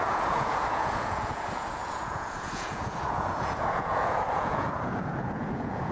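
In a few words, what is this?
jet airliner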